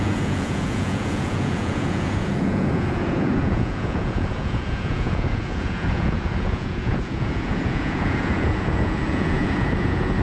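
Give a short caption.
John Deere 9520RX four-track tractor driving across stubble under load, engine running and tracks rumbling in a steady dense noise.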